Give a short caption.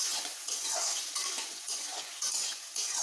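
Metal spatula stirring and scraping potato and raw banana pieces around an aluminium kadai while they sizzle in oil with ground spices, the masala being fried until the oil separates.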